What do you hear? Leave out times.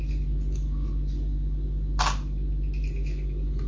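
Scattered small metallic clicks and taps of brass levers and a thin tool being worked inside a WMS Merchant lever mortice lock case.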